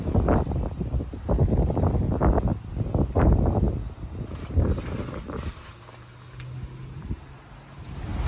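Wind buffeting a phone's microphone in irregular low gusts, which fall away to near silence about five and a half seconds in before a faint steady hiss returns near the end.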